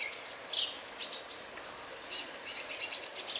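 Blue tit fledglings giving rapid, very high, thin begging calls: many short chirps in quick succession, growing busier in the second half.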